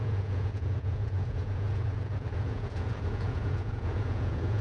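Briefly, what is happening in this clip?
Cabin noise of a De Havilland Canada Dash 8-400 turboprop during landing: the steady, loud drone of its Pratt & Whitney PW150A engines and six-bladed propellers heard from beside the engine.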